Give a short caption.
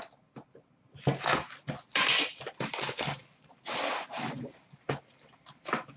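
Plastic wrap and foil card packs of a hockey card box crinkling and tearing as the box is opened and the packs are handled.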